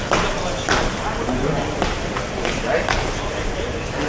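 Footsteps of several people walking on a hard stone floor, sharp irregular clicks of shoe heels, over a low background of indistinct voices.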